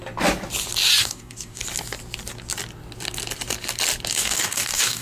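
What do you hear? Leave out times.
Plastic wrapping and foil being torn open and crinkled on a sealed box of Panini Preferred trading cards, with cardboard and cards rustling and tapping as they are handled.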